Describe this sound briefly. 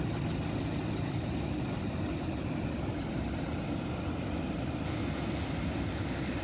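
Road traffic passing close by: several vehicles drive past one after another, each swelling and fading.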